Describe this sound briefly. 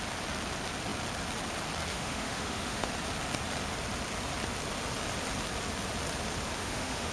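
Steady rushing of storm floodwater pouring across and over the edge of a road, mixed with rain.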